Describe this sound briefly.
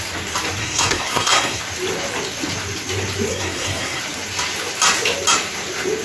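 Kitchen knife cutting slices from a soft rolled date-and-nut log on a steel plate, with a few faint clicks as the blade meets the plate.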